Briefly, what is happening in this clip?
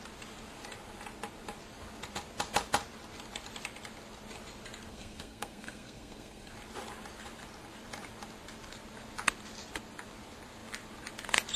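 Irregular light taps and clicks of budgerigars' beaks and feet on a tabletop and a TV remote.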